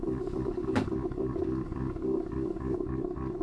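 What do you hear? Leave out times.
A loud, low droning rumble that pulses steadily, on the film's soundtrack.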